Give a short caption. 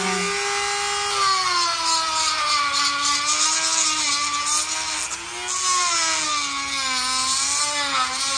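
Small high-speed electric grinding tool running under load, its motor pitch sagging and wavering as the part is pressed to the wheel, with a gritty hiss of abrasion on top. It is grinding down the underside of a chromatic harmonica slider.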